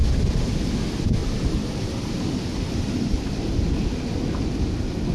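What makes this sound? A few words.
wind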